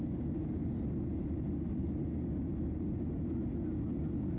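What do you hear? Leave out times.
Cabin noise inside a Boeing 737-800 in flight: the steady deep rumble of its CFM56-7B turbofan engines and the airflow over the fuselage, heard through the window seat.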